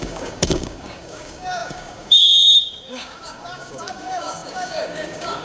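A heavy thud as a wrestler is thrown onto the mat about half a second in. A second and a half later comes a loud, shrill half-second blast of a referee's whistle, stopping the action. Spectators' voices and shouts run throughout.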